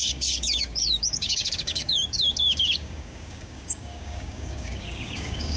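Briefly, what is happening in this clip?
Caged songbird singing in two long bouts of rapid, high twittering notes.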